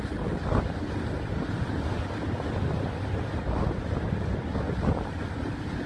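Wind buffeting the microphone over a steady low rumble and water washing, heard from a boat moving across calm water.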